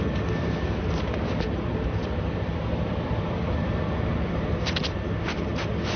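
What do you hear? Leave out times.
A steady low mechanical drone, with a few short clicks and scrapes from gloved hands handling plastic fuel-line fittings.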